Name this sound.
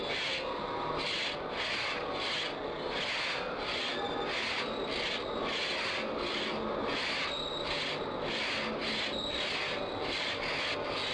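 hand saw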